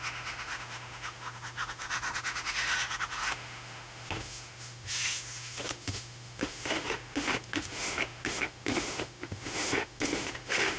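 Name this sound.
paper rubbing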